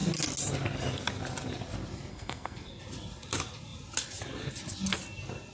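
Scissors cutting a sheet of paper: a brief, loud burst of cutting and paper rustle about half a second in, then a few faint separate clicks and rustles as the paper is handled.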